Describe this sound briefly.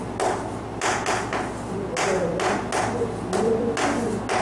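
Chalk striking and scraping on a chalkboard as characters are written by hand, a sharp click with each stroke, about ten at an uneven pace.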